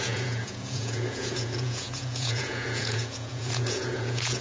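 Small clicks and rubbing of plastic as a PVC cap is pushed onto a PVC pipe by hand, with a few sharper clicks near the end, over a steady low hum.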